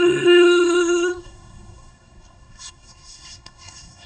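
A solo woman's voice holding the last note of a sung French psalm antiphon for about a second and a half, wavering at its end, then dying away to a quiet room with a few faint clicks.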